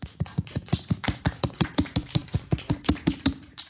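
Fast, even hand clapping, about six or seven claps a second, that stops about three and a half seconds in. A faint steady low hum runs under it.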